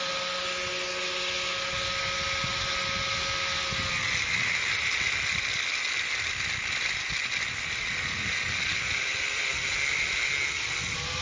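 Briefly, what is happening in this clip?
Angle grinder running and grinding into the metal post of an old basketball hoop set in concrete: a steady high motor whine over a harsh grinding hiss.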